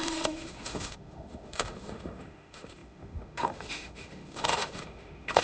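A few short, separate rustles, crackles and clicks of dry kindling and a lighter being handled as a small campfire is lit.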